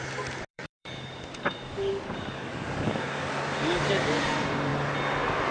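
Street traffic at a roadside: a steady low hum with a passing vehicle that grows louder in the second half, and a few faint distant voices. The sound cuts out completely for a moment about half a second in.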